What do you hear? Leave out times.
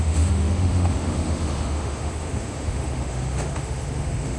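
Insects trilling steadily in the hillside vegetation over a low, steady rumble.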